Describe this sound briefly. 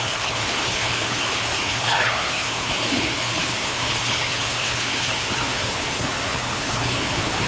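Large oil-hydraulic heat press running: a steady mechanical hiss with a constant low hum underneath.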